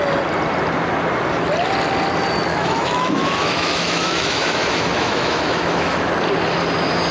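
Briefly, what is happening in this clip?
Brushless electric motor and jet pump of a 3D-printed RC jetboat running, a thin whine whose pitch climbs and drops several times with the throttle, over a steady hiss of wind.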